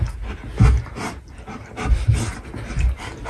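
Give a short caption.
A golden retriever puppy and an Alaskan malamute play-fighting: panting and scuffling, with irregular low thumps as they wrestle on the rug.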